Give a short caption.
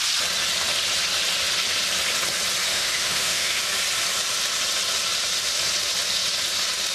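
Strips of venison frying in very hot olive oil in a wok: a steady sizzle, the meat searing and browning.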